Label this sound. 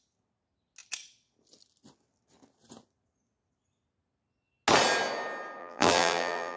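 pistol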